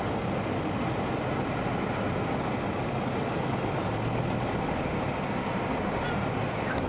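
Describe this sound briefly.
Steady, loud rumble of a Cessna 172's engine at low landing power, mixed with rushing air, as the airplane lands and rolls out along the runway.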